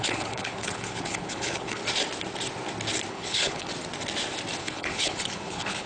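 Cardstock poinsettia petals rustling and crinkling as they are handled and curled by hand: an irregular scatter of short, soft crackles.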